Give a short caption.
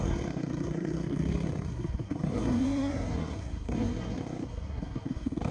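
Yamaha dirt bike engine revving up and down over and over as it is ridden over rough trail and up a steep dirt climb, with knocks and rattles from the bike over the ground.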